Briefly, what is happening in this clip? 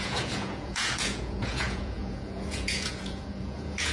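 Eggs being cracked open over a plastic mixing bowl.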